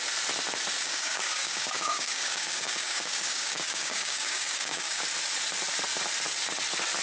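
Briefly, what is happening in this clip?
Beef burger patty and sliced onions sizzling steadily on a hot cast-iron grill pan over a wood fire, with many small crackles of spitting fat.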